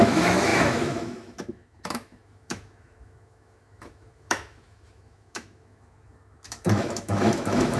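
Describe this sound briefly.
Countertop blender motor blending a thick banana smoothie in three runs.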